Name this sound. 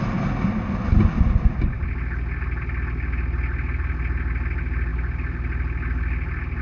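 truck engine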